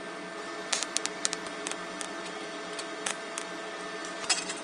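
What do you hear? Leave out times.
Light, irregular metallic clinks and taps of a small stainless wire-mesh grate being handled and fitted into a sheet-steel stove box on a steel table, over a steady hum.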